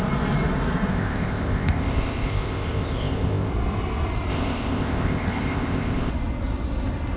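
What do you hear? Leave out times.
A steady engine drone with many overtones.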